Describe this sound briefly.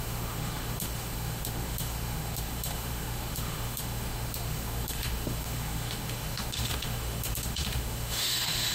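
Computer keyboard keys clicking faintly in scattered, irregular taps over a steady low hum.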